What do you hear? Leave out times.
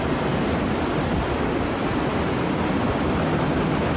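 Ocean surf on a rough sea.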